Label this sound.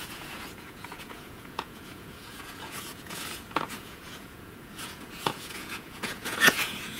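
cardboard box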